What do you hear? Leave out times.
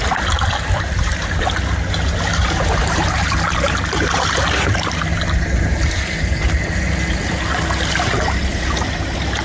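Shallow saltwater sloshing and trickling around a wading man's legs and hands as he holds a large snook in the water to revive it, with a few sharper splashes, over a steady low rumble.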